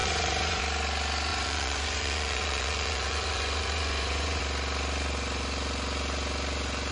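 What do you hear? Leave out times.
Kawasaki Ninja 125's single-cylinder engine idling steadily.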